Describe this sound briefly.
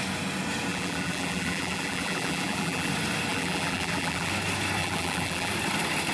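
Compact tracked rice combine harvester running steadily while cutting rice: a constant engine hum with machinery noise, slowly growing louder as it comes closer.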